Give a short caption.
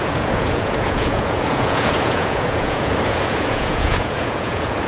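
Distant, steady rumble of an Airbus A330-300's jet engines on its takeoff roll down a wet runway, heard under wind and water noise.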